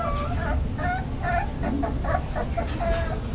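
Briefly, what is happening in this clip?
A beagle puppy whining and whimpering.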